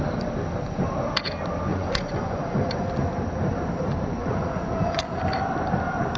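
A distant firework shell's low boom fading away at the very start, then steady outdoor night background noise with a few faint sharp clicks.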